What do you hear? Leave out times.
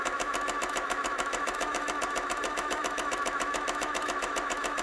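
Sewing machine running continuously, its needle stitching in a very fast, even rattle; its pitch sags briefly and picks up again a few times as the speed varies.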